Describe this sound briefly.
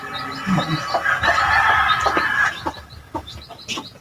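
Domestic chickens calling and clucking.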